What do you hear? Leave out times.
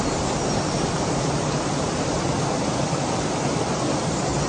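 Steady rushing of running water, an even hiss that holds at one level throughout.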